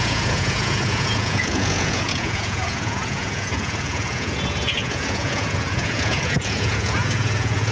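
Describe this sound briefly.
A vehicle engine runs loud and steady with road noise, heard from on board while moving.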